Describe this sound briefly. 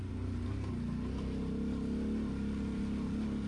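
Can-Am Outlander 850 XMR ATV's V-twin engine running under way.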